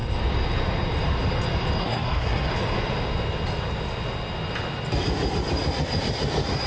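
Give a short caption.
Sea Hawk helicopter running on a ship's flight deck: a steady high turbine whine.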